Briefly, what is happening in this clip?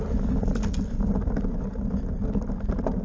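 Bicycle riding fast over rough grass: a steady rumble of wind buffeting the microphone and tyre noise, with frequent irregular rattles and knocks as the bike jolts over bumps.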